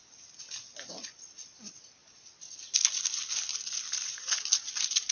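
A puppy gives two faint, short whimpers. Then, from about three seconds in, dry leaves and twigs crackle on the ground.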